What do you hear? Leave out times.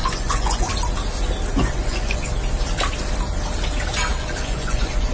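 Small drips and light splashes of water as hands and a plastic basket move in a shallow pond, with scattered faint clicks, over a steady low hum.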